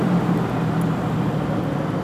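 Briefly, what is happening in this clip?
Toyota pickup truck driving on a dirt road: steady engine and road noise.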